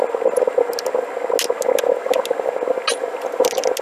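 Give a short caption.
Plastic retaining clips of a Lenovo ThinkPad T450 base cover clicking and snapping loose as it is pried off with a plastic pry tool, with light scraping. Scattered sharp snaps.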